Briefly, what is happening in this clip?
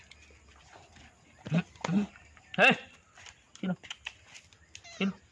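A small kitten meowing several times, in short high calls. A man's short vocal calls come in between.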